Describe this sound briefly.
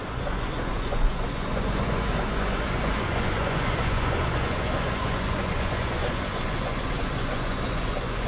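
Lorry's diesel engine running low and steady as the truck is slowly manoeuvred into a parking spot, with a few louder knocks and clunks.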